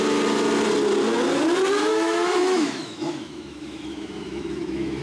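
Pro Street drag motorcycle engine held at high revs while the rear tyre spins in a burnout, rising in pitch about a second in, then cutting back sharply about halfway through to a steady, quieter low idle.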